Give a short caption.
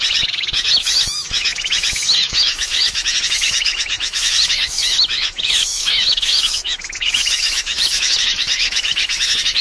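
Dense chorus of many songbirds of mixed species chirping, twittering and trilling all at once in a busy, overlapping din of high calls: a bird-lure (pikat) recording made to draw wild birds in.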